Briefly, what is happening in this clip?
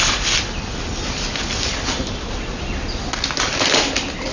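A kitchen knife cutting through the edges of a baked sponge cake sheet.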